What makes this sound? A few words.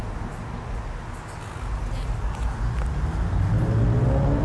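engine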